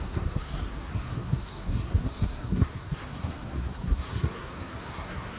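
Insects chirping: a regular series of short, high chirps, a few every second, fading out about halfway through. Underneath runs an uneven low rumble with a few soft thumps.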